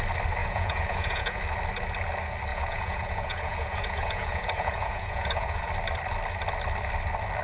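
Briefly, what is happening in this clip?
Motorcycle engine running at low speed, heard from a camera mounted on the bike, as a steady low rumble.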